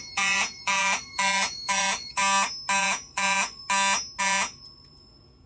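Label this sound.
fire alarm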